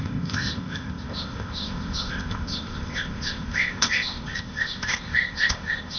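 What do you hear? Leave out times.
Close-up mouth sounds of eating roasted chicken off the bone: a string of small wet clicks from chewing, sucking and lip-smacking.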